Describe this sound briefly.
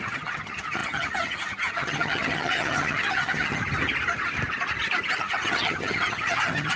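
A large flock of white broiler chickens calling all at once: a continuous dense chatter of cheeps, clucks and squawks from many birds together, with no single call standing out.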